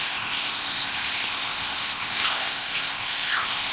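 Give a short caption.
Boiled rice cooking in hot sugar syrup in a non-stick pan, a steady sizzling hiss, with soft strokes of a silicone spatula now and then as the rice is folded through.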